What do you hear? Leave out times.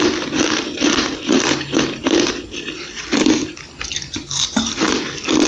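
Close-up chewing of a mouthful of fluffy, flaky frozen ice.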